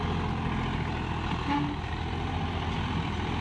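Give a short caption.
Swaraj 735 XT tractor's three-cylinder diesel engine running steadily under load as the tractor works in deep sand.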